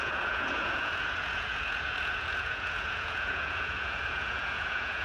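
Several Jada 1/16-scale toy RC drift cars running together, their small electric motors and tyres making a steady high whir on a hard floor.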